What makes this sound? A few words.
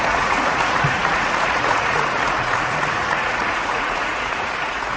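applause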